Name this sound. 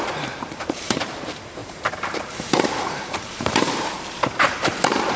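tennis ball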